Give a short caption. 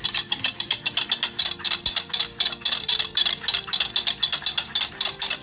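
Wire whisk beating an egg-and-sugar mixture in a stainless steel pot, the wires clicking rapidly and evenly against the metal sides.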